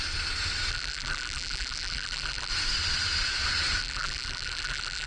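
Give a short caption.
Sodi rental go-kart engine running at racing speed, heard from a camera mounted on the kart, with a steady low rumble beneath it. The level swells and dips a few times as the kart works through the track.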